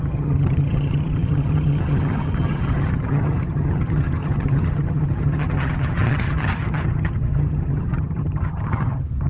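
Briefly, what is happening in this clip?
Motorcycle engine running while riding, with wind rushing over the microphone.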